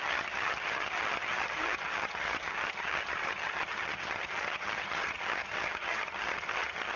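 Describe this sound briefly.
A large audience applauding steadily: many hands clapping at once, continuous and even throughout.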